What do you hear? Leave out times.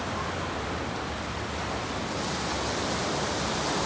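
Steady rush of sea waves breaking on a sand beach, with a low wind rumble on the microphone.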